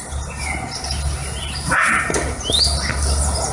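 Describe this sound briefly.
A few short, high, rising chirps.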